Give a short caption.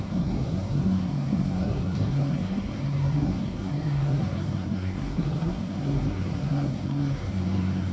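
Miele Novotronic W715 front-loading washing machine running an extra rinse on a double duvet.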